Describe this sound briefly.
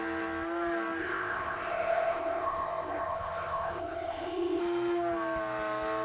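Router spinning in a router table with a steady high-pitched tone while plywood is fed past the bit.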